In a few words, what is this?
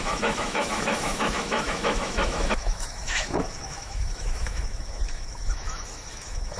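dog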